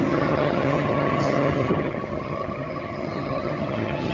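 ЕЖ3РУ1 (Ezh3) metro train running past the platform, a dense rumble of wheels and traction motors that drops in loudness about two seconds in as it moves away.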